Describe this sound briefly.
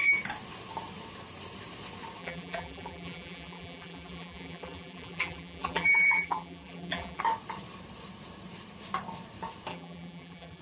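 Chopped onions sizzling in oil in a stainless steel pot while a wooden spoon stirs and scrapes them, knocking against the pot.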